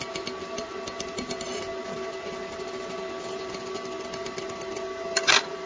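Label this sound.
welding rod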